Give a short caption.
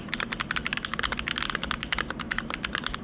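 Steady typing on a KBD67 MkII mechanical keyboard with a brass plate, c³ Fierce Girl switches lubed with Krytox 205g0 and filmed, GMK keycaps, Durock stabilizers and case foam.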